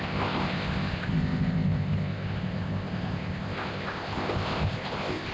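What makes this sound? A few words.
waves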